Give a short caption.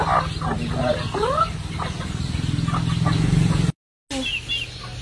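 Native domestic chickens clucking in short repeated calls.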